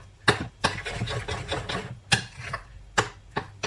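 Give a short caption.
A metal spoon stirring and mashing purple sweet potato into thick pancake batter in a glass bowl, with irregular clinks and taps of the spoon against the bowl over a soft scraping.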